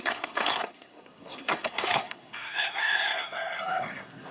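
A rooster crows once, a long call that drops in pitch as it ends, about halfway through. It comes just after two short, loud swishing noises a second or so apart.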